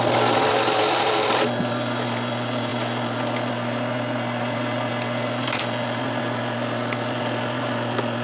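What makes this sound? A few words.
sewing machine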